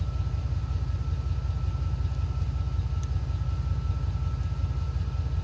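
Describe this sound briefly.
A MaxiTrac 300 LPM 12-volt air compressor system runs with a low, steady drone while filling a flat tyre through a long air hose.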